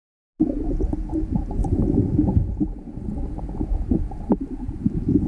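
Muffled underwater noise picked up by a submerged camera: a low rumble with scattered clicks and pops, cutting in abruptly about half a second in.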